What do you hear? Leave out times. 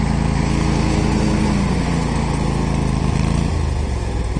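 2002 John Deere Sabre 2354HV garden tractor's engine running steadily while mowing with its 54-inch deck.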